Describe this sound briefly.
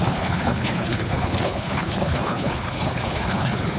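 Arjes Impaktor 250 mobile impact crusher running and crushing concrete rubble: a dense, continuous clatter of broken concrete pieces over the steady hum of engines. The Cat 312F excavator's bucket is working in the crusher's hopper.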